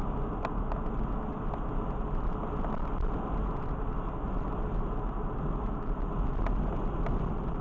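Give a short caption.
Steady road noise of a vehicle cruising at freeway speed, heard from inside the cabin: engine and tyre sound with a strong low rumble.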